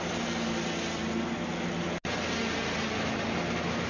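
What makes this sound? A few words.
log lathe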